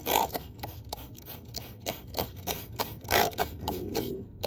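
Hand-held trigger spray bottle squirting water onto potting soil: a quick series of short squirts, the loudest at the start and about three and a half seconds in.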